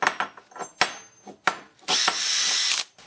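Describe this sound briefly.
Short, loud bursts of gas hissing from a nozzle, several with a faint high whistle.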